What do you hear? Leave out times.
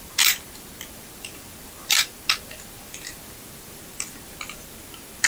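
Plastic toy-robot parts clicking and snapping as the figure is transformed by hand: four sharp clicks, two of them close together, with fainter ticks between, over near silence.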